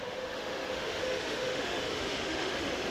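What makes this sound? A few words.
freight train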